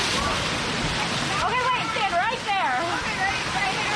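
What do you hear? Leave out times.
Steady rush of falling and spraying water in a water-park splash pool.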